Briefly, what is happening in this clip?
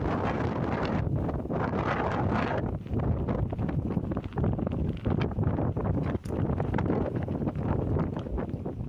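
Strong gusty wind buffeting the microphone: a loud, continuous rushing rumble.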